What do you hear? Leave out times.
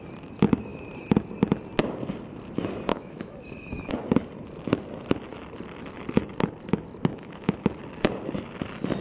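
A 200-gram consumer firework cake firing its shots: many sharp bangs and pops as shells launch and break, with strobe crackle between them.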